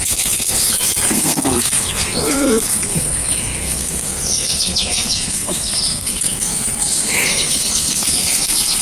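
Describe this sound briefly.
Two dogs play-fighting on grass.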